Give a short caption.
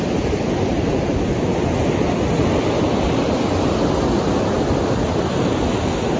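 Gentle ocean surf.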